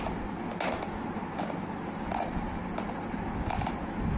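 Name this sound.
clay crunching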